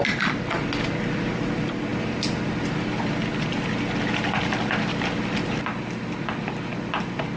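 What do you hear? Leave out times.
Kitchen work sounds over a steady hum: seaweed soup poured from a glass container into a ceramic pot, with clinks and knocks of glassware, dishes and utensils.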